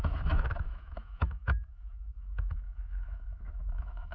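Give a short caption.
Water splashing and sloshing around a landing net as a trout is netted and lifted out, with many short knocks and clicks from handling over a steady low rumble.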